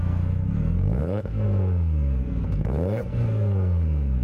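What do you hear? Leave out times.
Mazda MX-5 (first-generation Miata) four-cylinder engine running through a freshly fitted stainless centre pipe and back box. It idles and is blipped repeatedly.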